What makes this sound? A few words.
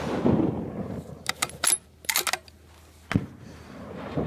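rifle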